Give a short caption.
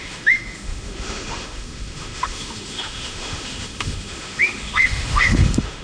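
Podenco hounds giving high-pitched yips in quick groups of two or three from within the cane, as they give tongue while working a rabbit's scent, over low rustling and thuds.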